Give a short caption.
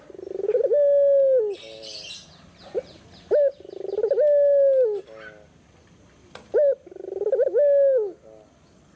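A three-month-old Barbary dove (puter) cooing over and over.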